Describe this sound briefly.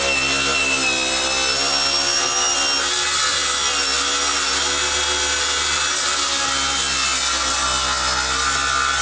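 DeWalt cordless circular saw cutting plywood in two long cuts, each starting as the saw comes up to speed.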